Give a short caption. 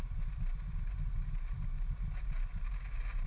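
Steady low rumble of a car driving slowly, its road and engine noise heard from inside the cabin, with a few brief knocks or rattles.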